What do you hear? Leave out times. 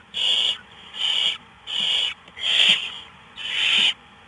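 Barn owl nestlings giving their rasping, hissing begging calls, the 'snore' that owlets use to demand food.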